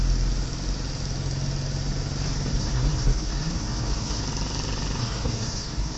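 Car driving along a road, heard from inside the cabin: a steady low engine hum with a wide hiss of road and wind noise.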